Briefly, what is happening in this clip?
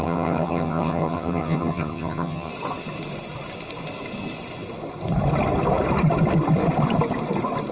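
Scuba diver's regulator exhalations recorded underwater.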